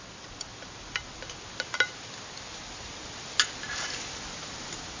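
Metal utensil clinking and tapping against a small camp cook pot as cubed Spam is added to black-eyed peas: a few sharp clinks, one ringing briefly about one and a half seconds in and a louder one past the middle. Under them, a faint steady crackle and hiss from the wood-burning stove.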